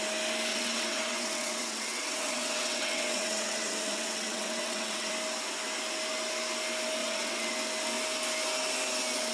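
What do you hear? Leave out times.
Upright vacuum cleaner running on carpet: a steady motor whine and suction hiss, the lower hum shifting slightly as it is pushed and pulled across the pile.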